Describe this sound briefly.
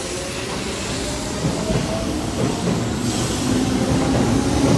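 Keihan commuter electric train pulling away from a station platform: its traction motors whine in several tones that climb steadily in pitch as it accelerates, over a rumble of wheels on the rails that grows louder.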